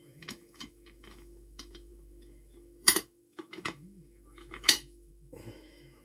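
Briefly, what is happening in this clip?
Metal clicks and clanks of a cast-aluminium Afghan kazan's lid and clamps being handled as the unpressurised pot is opened: scattered light clicks with a few louder knocks.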